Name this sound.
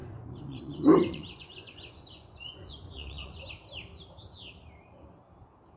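dog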